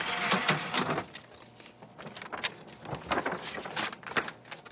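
A drinks vending machine finishing a dispense into a paper cup, a noisy rush in the first second that stops abruptly, followed by scattered light clicks and taps.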